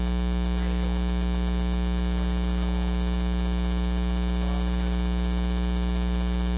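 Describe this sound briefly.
Steady 60-cycle mains hum, a low buzzing drone with a stack of overtones, that goes on unchanged with the boomboxes silent. The uploader puts it down to the camera being powered from its AC adapter while recording.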